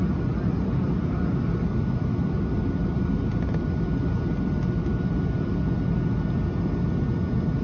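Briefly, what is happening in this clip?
Cabin noise of a jet airliner climbing after take-off: a steady, loud drone of engines and rushing air, with a faint steady whine above it.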